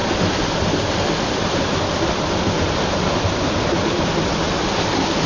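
Waterfall pouring into a rocky stream pool, a steady, even rush of water.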